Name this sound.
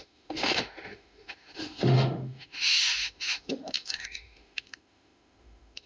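bubble wrap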